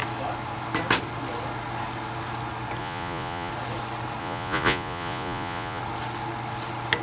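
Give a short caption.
Pasta and mince sauce sizzling in a frying pan while a wooden spatula stirs and tosses it.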